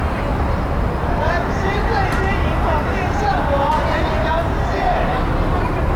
Taipei EXPO Park, Taiwan - Sitting in the park
Sitting in the park, Birds singing, Aircraft flying through, Traffic Sound, Binaural recordings, Zoom H4n+ Soundman OKM II